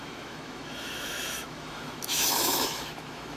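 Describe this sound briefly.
A person eating spicy cup noodles: a few short sniffs and breaths through a runny nose.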